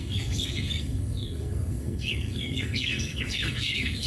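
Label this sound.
birds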